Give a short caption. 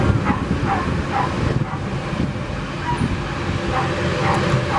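Steady low rumble of an ATR turboprop airliner's engines as it taxis. Over it, a dog barks in quick short yaps.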